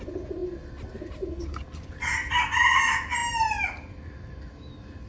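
A rooster crows once: one loud, long call starting about one and a half seconds in and falling in pitch at its end. Pigeons coo softly before it.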